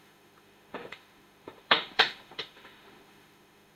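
A coin being flipped and handled: a series of sharp metallic clicks and taps, a pair about a second in and the two loudest close together near the middle, then one weaker tap.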